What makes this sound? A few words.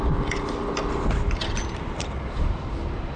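motor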